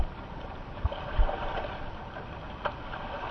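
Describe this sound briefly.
A hooked trout splashing and thrashing at the surface of a shallow creek as it is reeled in, in irregular spells, with scattered low knocks.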